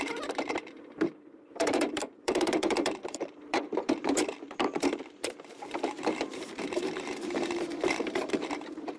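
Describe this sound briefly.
Packing material being handled: a cardboard box and plastic wrap rustle and scrape.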